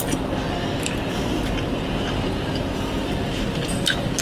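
A man chewing a mouthful of gammon, faint over a low steady room hum, with a few small clicks; the sharpest click comes about four seconds in.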